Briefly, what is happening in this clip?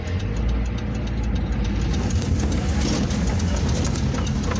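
Car engine running, heard from inside the cabin while driving slowly.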